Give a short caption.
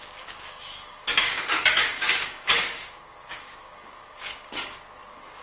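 A wooden herring barrel being handled, with scattered knocks and clunks.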